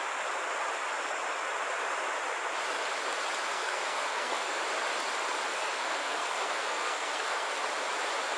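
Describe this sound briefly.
Stream water rushing over a rocky riffle: a steady, unbroken rush of running water.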